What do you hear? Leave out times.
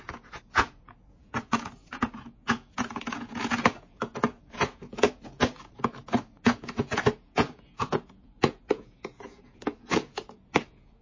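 Makeup compacts, lipsticks and plastic tubes clicking and tapping against clear acrylic organizer trays as they are set into a drawer one after another: a quick, irregular run of short, sharp clicks.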